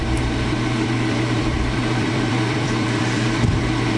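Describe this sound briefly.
Handheld gas torch burning with a steady hiss as it heats the outer joint cup of a Honda S2000 rear axle to free a stuck C-clip, over a constant low hum.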